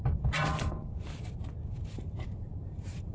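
Alloy wheel and tyre being pulled off a car's rear hub by hand: a brief pitched sound about half a second in, then scattered light knocks and scrapes, with a sharper knock near the end as the wheel comes away.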